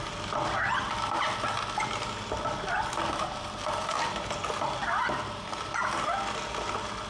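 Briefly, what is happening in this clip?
Oscar DA1000 low-speed masticating juicer crushing pieces of Jerusalem artichoke fed into its chute: irregular short creaks, squeaks and crunches over the steady hum of the motor.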